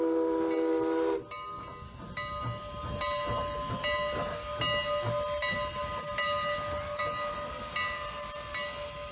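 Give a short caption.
Steam locomotive whistle of several notes sounding together, blown long, long, short, long: the grade-crossing signal.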